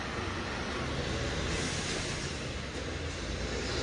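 Busy city street traffic: a heavy delivery lorry and a double-decker bus running close by, a steady low engine rumble under road noise. A hiss swells briefly about two seconds in.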